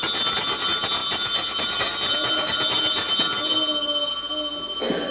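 Altar bells shaken in a rapid peal at the elevation of the host, signalling the consecration. The ringing starts sharply, holds for about four seconds and then dies away.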